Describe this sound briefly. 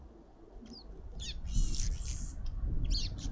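Small birds chirping busily at a garden feeder, many short high calls.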